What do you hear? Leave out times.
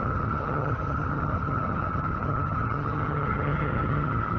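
Chorus of Brood X periodical cicadas: a steady, unbroken drone held at one pitch.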